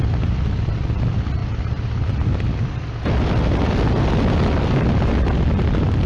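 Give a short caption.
Biplane engine and propeller slipstream in an open cockpit, with loud wind blasting the microphone.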